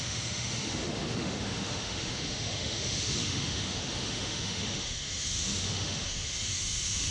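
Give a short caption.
Rider descending a long, fast zip line: steady rushing wind on the microphone, with a thin whine from the trolley's pulleys on the steel cable that slowly drops in pitch as the ride goes on.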